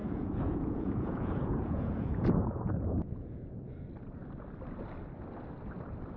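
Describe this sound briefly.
Surf: whitewater rushing and splashing against a GoPro at water level, with wind on the microphone.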